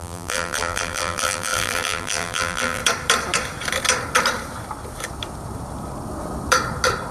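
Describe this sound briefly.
A chicken pecking right at the microphone.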